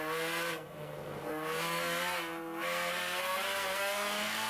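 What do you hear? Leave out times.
A Honda K24A2 four-cylinder race engine in a 1999 Civic Si, heard from inside the cabin and worked hard.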